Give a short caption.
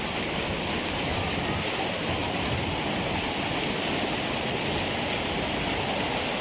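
Steady rushing noise of a heavy downpour and of floodwater churned up by a motorbike riding through a flooded road.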